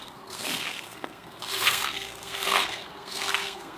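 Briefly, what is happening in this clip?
Hands kneading and squeezing minced meat with chopped onion and spices in an aluminium basin to mix the manty filling.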